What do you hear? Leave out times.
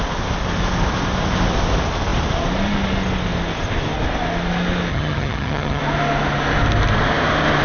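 Seat Leon Cupra R's turbocharged four-cylinder engine heard on board at full throttle on track, the engine note climbing with revs and dropping sharply at each gear change, several times over.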